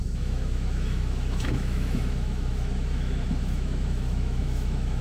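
Steady low motor hum with a faint even hiss, and one faint short tap about 1.5 s in.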